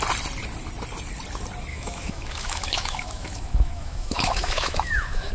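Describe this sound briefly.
Bare hands digging and scooping through wet mud and shallow water.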